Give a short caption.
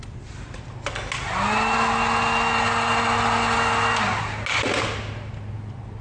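Electric heat gun blowing hot air onto vinyl wrap film on a car door handle.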